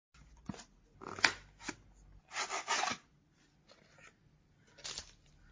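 Packaging being opened by hand: a cardboard box and a clear plastic clamshell tray clicking, scraping and crinkling. A few sharp clicks come first, then a longer crinkling rustle about two and a half seconds in and another brief rustle near the end.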